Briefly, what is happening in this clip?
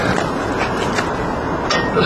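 Scattered knocks and clanks of weights being handled and loaded onto a motor test stand.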